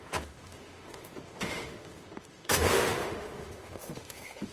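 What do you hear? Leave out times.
A front storm door being opened and handled: two sharp latch-like clicks.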